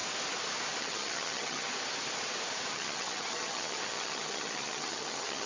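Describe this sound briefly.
Waterfall pouring into a rock pool, heard from right inside the falling water and spray: a steady, loud rush that does not change.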